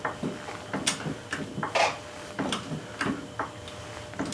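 Freshly rebuilt 1970s Sears hydraulic floor jack being pumped by its handle to lift a car: a series of irregular light clicks and knocks.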